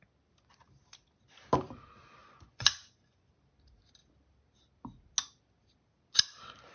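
Brown Knives Cortex XL folding knife, freshly fitted with Skiff pivot bearings, being fired open and closed: sharp metallic snaps as the blade locks up and shuts, the loudest coming in two pairs about a second apart, with quieter clicks between. The action is being tested for blade play after the pivot was tightened.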